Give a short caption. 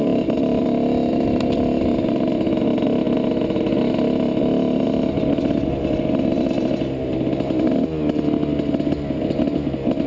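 A 2003 Suzuki RM125's two-stroke single-cylinder engine running steadily as the dirt bike is ridden at low speed.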